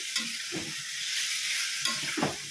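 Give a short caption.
Mutton liver frying in oil with chilli powder and turmeric, sizzling steadily, while a utensil scrapes and knocks against the pan in irregular strokes as it is stirred.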